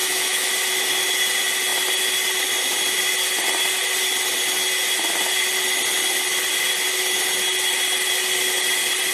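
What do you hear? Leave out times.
Handheld electric beater running at a steady whine, whisking whipping powder and milk into cream.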